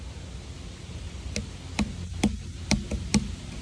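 Low steady rumble with a quick run of about six sharp clicks or taps, irregularly spaced, through the second half.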